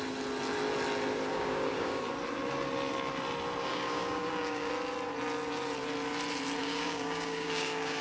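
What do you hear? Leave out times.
Supercharged (blown) race-boat engines running flat out as several boats race past, a continuous engine note whose pitch sags and recovers a couple of times as the boats pass and turn.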